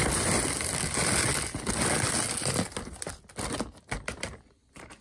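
Broken fused-glass shards poured out of a plastic zip-lock bag into a plastic tub: the bag crinkles and the glass pieces rattle and clink in a dense rush for about three and a half seconds, then a few separate clinks follow as the last pieces drop.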